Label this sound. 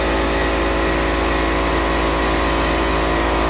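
motor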